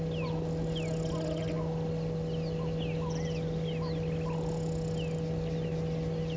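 Several wild birds calling in the bush, with many short, quick downward-sliding chirps overlapping throughout. A steady low hum runs underneath, and brief patches of high hiss come and go.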